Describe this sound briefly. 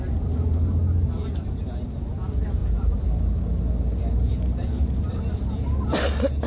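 Steady low rumble of a moving bus heard from inside the cabin.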